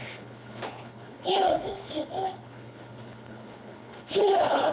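Baby babbling: a few short high-pitched sounds about one and a half seconds in, then a louder run of babbling near the end.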